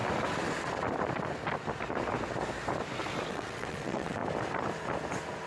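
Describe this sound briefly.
Wind rushing and buffeting over the microphone of a moving vehicle, mixed with the engine and exhaust of a decorated light truck driving close behind. The rush rises and falls in gusts.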